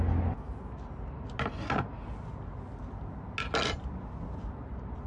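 A thin metal utensil clinks against a wooden plate in two quick pairs of taps as it is set down. A steady low hum cuts off abruptly about half a second in.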